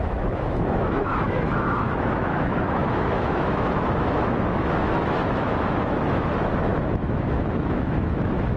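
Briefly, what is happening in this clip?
Wind buffeting the microphone of a pole-mounted action camera carried by a parasailer.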